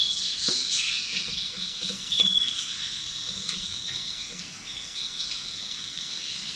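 Outdoor insect chorus, a steady high buzzing, with a short high note repeating about every two and a half seconds and a few faint small clicks.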